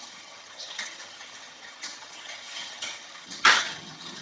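Scattered light clicks and knocks of hand tools being worked on a portable petrol generator, with one loud sharp knock about three and a half seconds in.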